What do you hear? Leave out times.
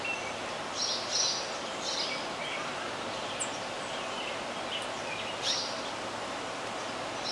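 Small songbirds chirping and calling faintly in short, scattered notes and brief quick runs, with a faint steady hum underneath.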